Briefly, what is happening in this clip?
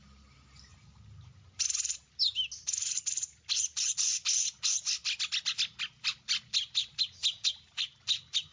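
Songbirds singing in bursts of rapid, high-pitched chattering trills and strings of sharp chip notes, with brief pauses between phrases.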